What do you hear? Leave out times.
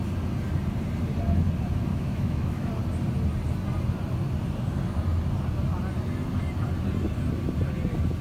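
Steady low engine and road rumble heard from inside a moving road vehicle.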